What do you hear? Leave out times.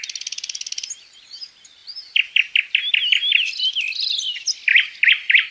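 A songbird singing.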